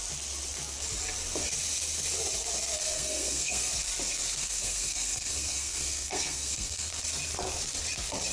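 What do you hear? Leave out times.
Wooden spatula stirring and scraping chopped onions and spices frying in oil in a kadai, with a light sizzle and scattered clicks of the spatula on the pan.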